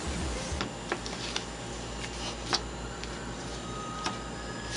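Stickers being handled and set down on a hard surface: a handful of scattered light clicks and taps over a low hum.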